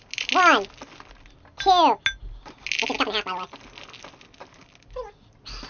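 Reese's Puffs cereal poured from its box into a small plastic measuring cup, in a few short rattling pours, with brief bits of a man's voice in between.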